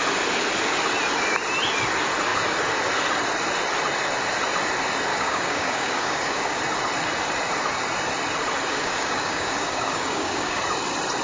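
Rain-swollen mountain stream rushing over rocks in shallow rapids, a steady unbroken rush of water.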